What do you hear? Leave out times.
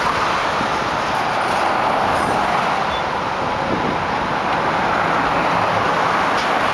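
Fire apparatus diesel engines running steadily.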